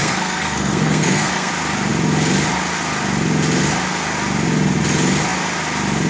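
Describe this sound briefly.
Grip 5.5 kVA generator's 13 hp single-cylinder petrol engine running on the last fuel in its carburettor with the fuel valve closed.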